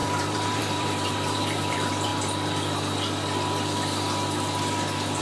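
Marine reef aquarium running: a steady low hum from its pumps with the even wash of circulating water.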